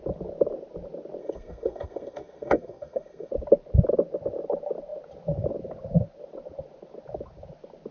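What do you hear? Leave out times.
Muffled underwater noise in a river: irregular knocks, clicks and gurgling.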